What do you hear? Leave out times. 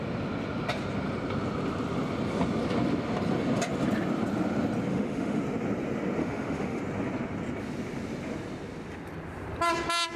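Vintage PCC streetcar running on street track.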